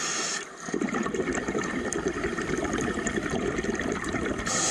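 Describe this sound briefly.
Scuba diver breathing through a regulator underwater.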